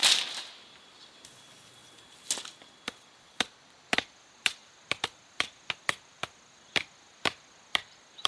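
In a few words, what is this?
bamboo striking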